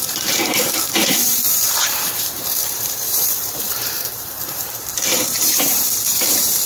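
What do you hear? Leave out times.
Beef back ribs sizzling on the grate over hot charcoal: a steady hiss, with scattered sharp clicks and knocks through it.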